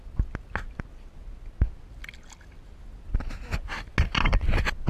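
Close knocks and rubbing on a body-worn action camera as its wearer walks in rubber boots, with his clothing brushing the microphone. A few scattered clicks at first, then a denser stretch of knocking and crackling rubbing about three to four seconds in.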